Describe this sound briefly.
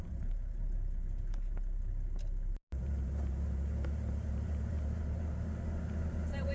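Four-wheel drive's engine and road noise while driving slowly through town.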